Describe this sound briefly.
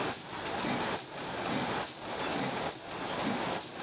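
Gardner horizontal single-cylinder stationary engine running slowly.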